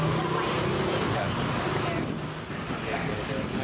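A motor vehicle's engine running with traffic noise, a steady low hum that eases off about halfway through, with indistinct voices.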